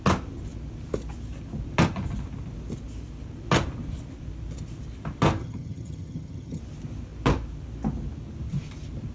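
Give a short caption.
Painting sounds: a brush moving faintly over paper.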